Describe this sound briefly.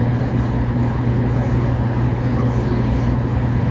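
Steady hum of a standing JR Kyushu 811 series electric train's onboard equipment, heard from inside the car.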